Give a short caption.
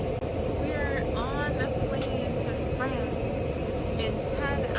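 Steady cabin noise of an airliner heard from a passenger seat, a constant low drone, with a woman's voice speaking over it in short phrases.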